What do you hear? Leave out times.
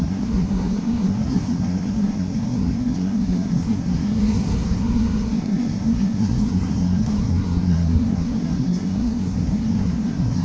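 Steady low hum of running bench equipment or a fan, even and unchanging throughout.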